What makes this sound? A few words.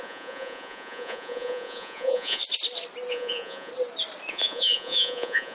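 puppy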